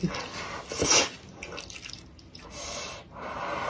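Wet slurping and chewing of wide noodles in a spicy oily sauce, in a few short bursts, the loudest about a second in.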